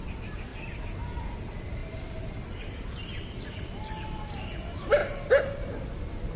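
Animal calls over a steady low outdoor rumble: faint, scattered short calls, then two short, loud calls in quick succession about five seconds in.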